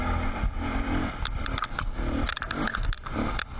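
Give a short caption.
Dirt bike engine running on a rough, rocky trail, its revs rising and falling with the throttle. Frequent sharp knocks and rattles from the bike jolting over rocks.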